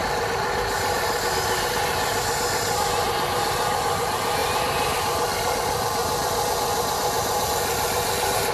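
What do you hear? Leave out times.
Electric gear motors of a Huina 580 metal RC excavator whining steadily as it swings and works its arm and bucket.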